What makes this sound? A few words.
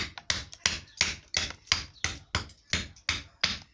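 hatchet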